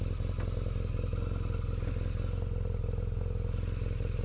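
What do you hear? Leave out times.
2019 BMW R nineT Pure's air/oil-cooled 1170 cc boxer twin running at a steady pitch.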